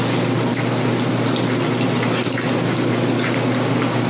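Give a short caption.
Close-up wet chewing and lip smacks of a person eating with her mouth open.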